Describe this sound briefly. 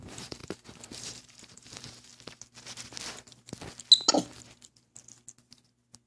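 Capuchin monkey eating broccoli close to the microphone: irregular crunching and chewing with rustling handling noises.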